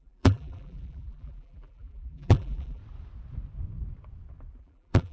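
Aerial firework shells bursting: three loud bangs about two seconds apart, each followed by a low rumbling echo, with a few faint crackles in between.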